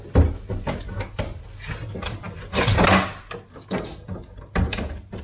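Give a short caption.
Knocks, clunks and scraping as a Main Eco Compact combi boiler is lifted and hung onto its metal wall-bracket hooks.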